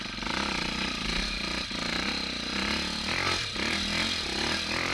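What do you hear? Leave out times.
Trail motorcycle with a Honda Tornado single-cylinder four-stroke engine, running under load and revving up and down as it climbs a steep dirt trail.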